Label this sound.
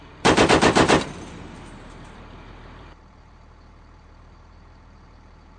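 machine gun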